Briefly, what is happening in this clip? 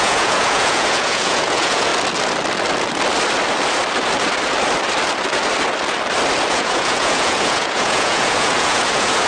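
Vehicle convoy on a road.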